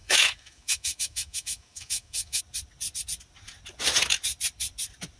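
White aerosol spray paint can, sprayed in short bursts: a run of quick hisses, three or four a second, with a denser cluster of slightly longer hisses about three and a half seconds in. It is dusting a light coat of white over the masking-tape edges to seal them before the blue goes on.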